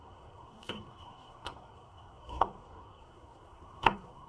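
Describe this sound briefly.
Chef's knife cutting an onion on a bamboo cutting board.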